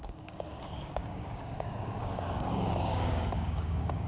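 A motor vehicle passing on the road close by, its sound swelling to the loudest point about three seconds in and then easing off.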